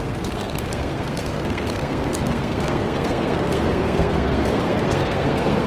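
Steady rain with many small drop ticks, over the low rumble and tyre hiss of traffic on a wet city street; it grows a little louder in the second half.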